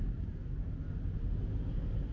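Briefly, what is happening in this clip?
Busy street ambience: motorcycles running and moving past among the chatter of a crowd, over a steady low traffic rumble.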